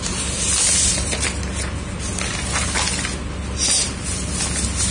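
Notebook paper rustling as a page of a spiral notebook is turned and smoothed by hand, with two louder swishes, about a second in and near four seconds.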